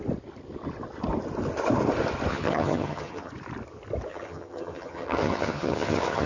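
Hooked yellowfin tuna thrashing and splashing at the surface beside a small boat, with wind buffeting the microphone. Two sharp knocks stand out, one about two and a half seconds in and one near the end.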